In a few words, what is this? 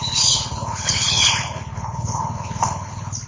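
animal calls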